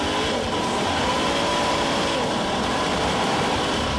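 Honda Africa Twin Adventure Sports' parallel-twin engine running under way on a gravel track. The engine note drops and climbs in pitch a couple of times as it is ridden.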